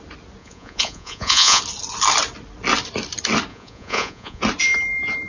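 Close-miked chewing of crispy homemade Cajun potato chips: a run of short, sharp crunches, loudest about one and a half seconds in.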